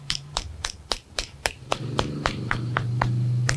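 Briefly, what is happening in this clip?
Palm slapping the other hand and forearm in Tui Na-style self-massage.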